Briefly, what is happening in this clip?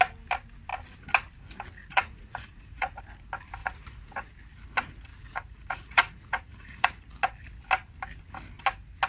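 Water buffalo cropping grass.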